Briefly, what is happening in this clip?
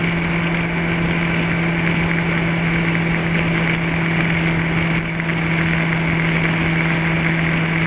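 Vehicle engine running at a constant speed: a steady drone that holds one unchanging pitch, with a steady higher whine above it.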